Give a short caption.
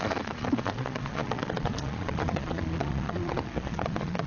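Summer storm rain falling steadily, with many drops pattering on surfaces, and a low tone that shifts in pitch running underneath.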